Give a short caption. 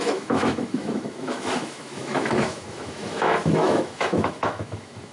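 Irregular sharp knocks and clicks, about a dozen, with rustling between them: handling noise, like fittings or cabinetry being touched.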